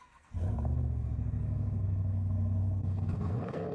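Pickup truck engine running steadily at a low pitch, then revved once near the end, the pitch rising and falling back.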